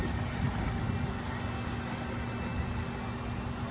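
Diesel engines of an asphalt paver and the dump truck feeding it, running steadily: a constant low drone with a steady humming tone.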